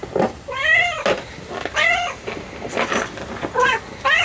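Domestic cat meowing about four times in short, rising-and-falling calls, begging while a box of treats is being opened. A few light clicks come between the meows.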